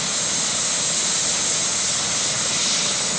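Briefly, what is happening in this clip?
Airbus H145 (EC145 T2) helicopter running on the ground with its main rotor turning.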